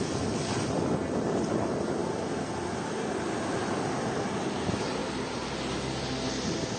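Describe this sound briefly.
Sea surf washing up a sandy beach among rocks: a steady rush of water.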